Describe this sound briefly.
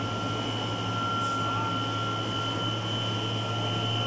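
Machinery of a nutrition-powder production line running steadily: a constant low hum with two steady high-pitched whines over it.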